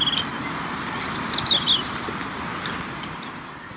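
Floor-standing hand air pump worked in repeated strokes, pumping air into a water bottle rocket on its launcher to build launch pressure of about 40 psi. A bird chirps in the first two seconds.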